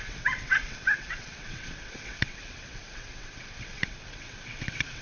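Excited sled dogs yelping a few times in the first second or so as the team pulls off. After that comes the low noise of the sled gliding over snow, with a few sharp clicks.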